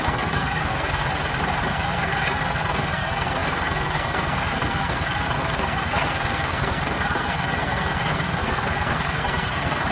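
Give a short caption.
An engine idling steadily with a fast, even beat that does not change.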